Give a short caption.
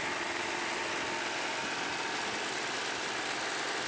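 Nevada Northern steam locomotive No. 40 standing under steam, with a steady, loud hiss.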